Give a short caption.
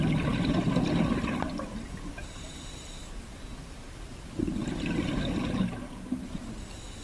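Scuba diver breathing through a regulator underwater.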